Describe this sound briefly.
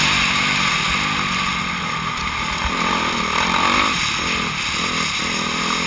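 Honda CRF250R's single-cylinder four-stroke engine under hard riding, revving up and falling back over and over as the rider works the throttle and shifts.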